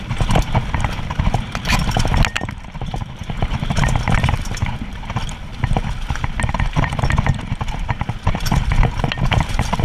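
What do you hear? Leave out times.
Mountain bike descending a rough dirt and gravel trail at speed: tyres crunching over stones and the bike rattling and clattering over bumps in an irregular stream of knocks, with deep wind rumble on the microphone.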